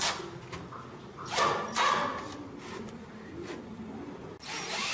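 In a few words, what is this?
power drill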